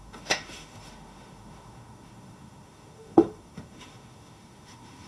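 Teaware being handled on a wooden counter: a stainless steel tea infuser and a ceramic teapot and lid, then an enamelled steel kettle. A sharp, ringing clink about half a second in, a louder, duller knock about three and a half seconds in, and a few faint taps after.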